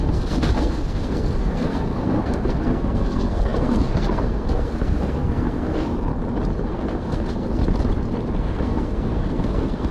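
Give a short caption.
Wind buffeting a GoPro's microphone over the rumble of a Calibre Triple B full-suspension mountain bike's tyres rolling along a muddy dirt singletrack, with scattered clicks and rattles from the bike.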